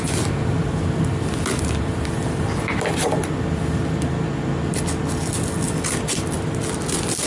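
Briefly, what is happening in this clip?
Gift wrapping on a package being handled and torn open by hand.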